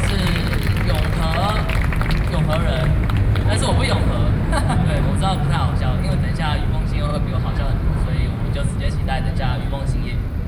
Opposition to nuclear power
Binaural recordings